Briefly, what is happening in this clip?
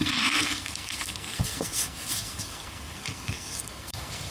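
Rough stones being handled and set into wet mortar: rubbing and scraping of rock on rock and cement, with sharp knocks of stone against stone.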